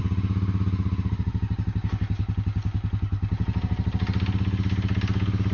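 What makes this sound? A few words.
ATV engine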